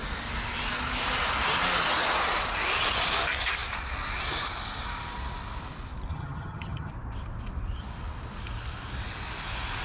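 A brushless electric RC buggy (Hobbywing 3652 5200 kV motor) driving on asphalt. Its motor and tyre noise swells as it runs past about one and a half seconds in, with a couple of sharp clicks near four seconds, then fades as it moves away.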